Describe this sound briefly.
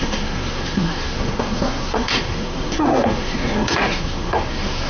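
Small mittelspitz puppies scrabbling about on a hard floor.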